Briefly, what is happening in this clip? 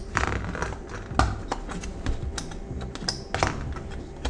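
Irregular light clicks and taps of small plastic and metal parts being handled: gauge stepper motors pressed out of an instrument cluster's circuit board after their pins have been desoldered.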